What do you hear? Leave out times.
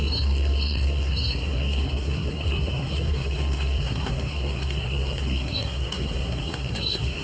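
Night insect chorus.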